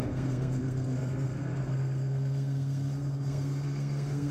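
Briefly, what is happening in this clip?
Locomotive diesel engine running as the locomotive moves slowly.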